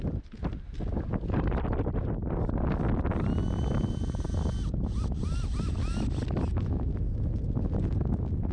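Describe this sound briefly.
Nylon fabric of an Eskimo pop-up ice-fishing shelter rustling and flapping in irregular bursts as gloved hands grab and pull it down, with wind rumbling on the microphone.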